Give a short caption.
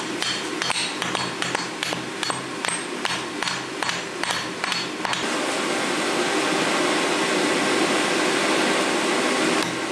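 Hammer blows on a white-hot iron anvil block being forge-welded: a fast, even run of ringing metal-on-metal strikes.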